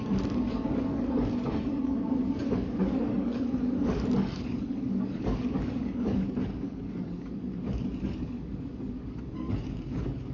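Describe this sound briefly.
Hong Kong double-decker electric tram running along its street track, heard from on board. A steady hum from the drive has pitch that drifts slightly with speed, over the rumble of the wheels, with frequent clicks and rattles from the wheels on the rails.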